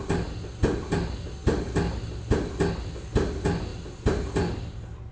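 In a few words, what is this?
pump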